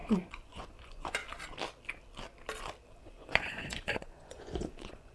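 Close-up chewing and crunching of mouthfuls of tam sua, a spicy Thai papaya salad with rice noodles and raw vegetables, in irregular crisp crunches.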